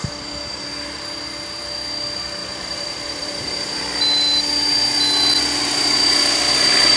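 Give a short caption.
Electric RC helicopter (KDS Innova 550 fitted with KBDD rotor blades) in flight.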